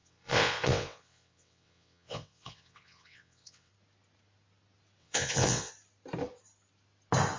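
Metal mesh tea strainer knocking and clinking against a glass cup and a stainless steel saucepan as it is lifted off the cup and set into the pan, with drips of strained tea. Two sharp knocks come about half a second in, a couple of light ones after, a cluster of clinks past the middle and one more near the end.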